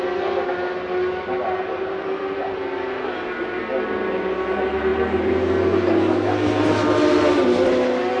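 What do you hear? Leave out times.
Several JSB1000 superbikes' 1000cc four-cylinder engines at racing revs, their notes overlapping and rising and falling with throttle and gear changes as they lap the circuit.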